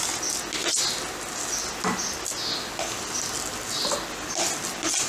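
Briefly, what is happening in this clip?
A spoon knocking and scraping against a glass bowl and container as coarse-ground chana dal is scooped into it, with irregular sharp clinks.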